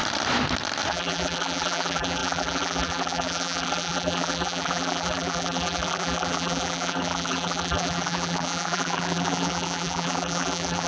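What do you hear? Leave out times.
A 5000-wala laar, a long string of thousands of small chilli firecrackers, going off in a continuous rapid crackle of pops.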